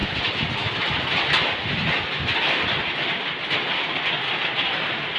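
Heavy rain falling: a steady rushing noise that holds an even level.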